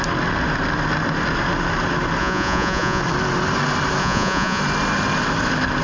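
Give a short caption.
Motor vehicle engine noise, steady and continuous, with a faint wavering pitch running through it.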